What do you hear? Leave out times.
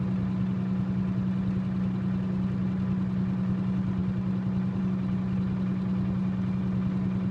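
Military diesel generator set's engine running steadily at constant speed, with a strong low hum.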